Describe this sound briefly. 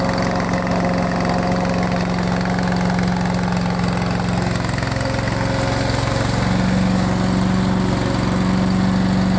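Petrol engine of a remote-controlled slope mower running steadily as it cuts long grass: a continuous drone whose pitch dips briefly now and then as the engine takes load.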